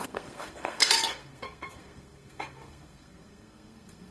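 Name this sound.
gas torch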